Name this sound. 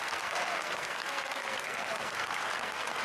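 audience applause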